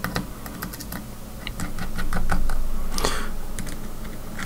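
Irregular light clicks and taps of acrylic keyboard-case plates being handled and fitted together, with a brief scrape about three seconds in.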